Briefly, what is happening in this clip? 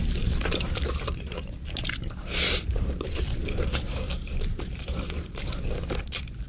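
Close-miked chewing and biting of a spicy Indonesian rice meal eaten by hand.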